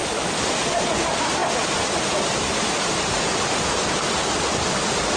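Steady rush of a small waterfall cascading over rocks into a plunge pool.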